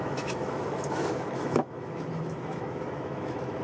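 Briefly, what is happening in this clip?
Semi-truck's diesel engine running steadily, heard from inside the cab as the truck rolls slowly.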